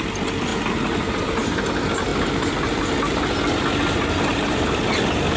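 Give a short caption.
Diesel engine of earthmoving machinery running steadily.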